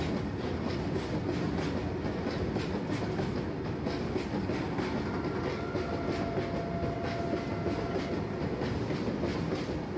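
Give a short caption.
Freight train hauled by a WAG-series electric locomotive passing close by at speed, with a loud, steady rumble and fast clickety-clack of wagon wheels over the rail joints.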